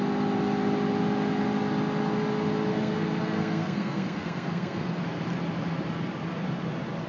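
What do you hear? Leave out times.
Honda Civic Si EP3's 2.0 L K20 four-cylinder pulling hard under full throttle, heard from inside the cabin, breathing through a cone air filter and a resonator-back straight-pipe exhaust.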